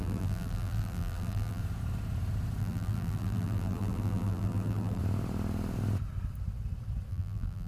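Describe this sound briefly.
Harley-Davidson V-twin motorcycle engine running at road speed, heard from the rider's seat, its low pulsing rumble under a rush of wind.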